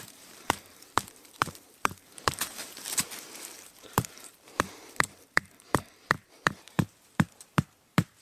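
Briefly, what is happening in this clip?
A dried-out wooden tent peg being hammered into forest ground.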